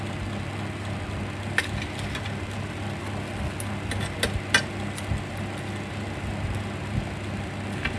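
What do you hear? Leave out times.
Scattered light clicks and taps as multimeter test probes are pressed and shifted against the terminals of a small DC drill motor, over a steady low hum.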